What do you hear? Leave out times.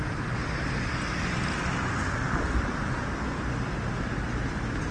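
Steady low hum and hiss of background noise.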